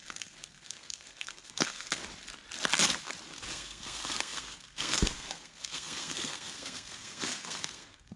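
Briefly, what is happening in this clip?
Plastic bubble wrap crinkling and foam packing peanuts rustling as a wrapped coilover is handled and unwrapped in a cardboard box, with a few sharper clicks.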